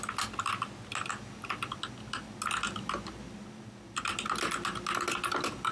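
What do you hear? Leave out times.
Computer keyboard typing in quick bursts of keystrokes.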